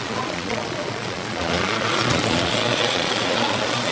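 Toy trolley car running on its track: a steady motor whir with wheel rumble that grows louder about one and a half seconds in as it comes close.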